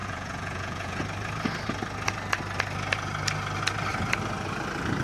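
Kubota MU4501 tractor's four-cylinder diesel engine running steadily at low speed while pulling a heavily loaded seed drill, with scattered sharp ticks over the engine sound.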